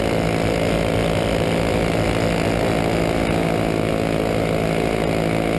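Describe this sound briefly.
Racing champ kart's small engine running flat out at racing speed, heard close up from a camera mounted on the kart, its pitch holding nearly steady with small rises and dips.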